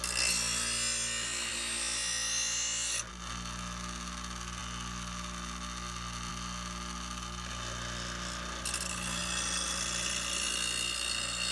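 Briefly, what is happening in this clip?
Ryobi 6-inch bench grinder running with a steady hum while a lawnmower blade is drawn across the spinning wheel to sharpen its cutting edge.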